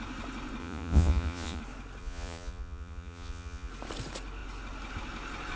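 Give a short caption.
Vehicle engine idling with a steady low hum.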